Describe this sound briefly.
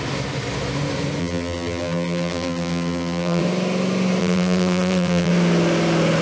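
363 cubic-inch small-block Ford stroker V8 with MSD Atomic EFI running on an engine dynamometer.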